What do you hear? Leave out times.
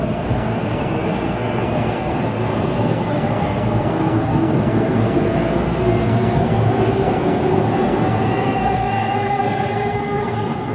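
Onboard running sound of a JR East E233 series 0 electric train: a steady rumble of wheels on rail.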